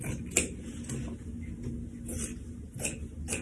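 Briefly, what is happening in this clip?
Scissors snipping through printed material.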